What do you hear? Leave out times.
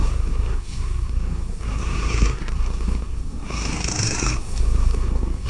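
Domestic cat purring steadily close to the microphone.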